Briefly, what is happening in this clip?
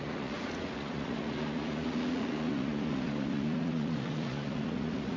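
A motor humming steadily over a steady rushing noise.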